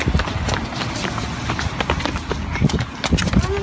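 Quick running footsteps of children on a concrete sidewalk, an irregular patter of steps, with a short vocal sound near the end.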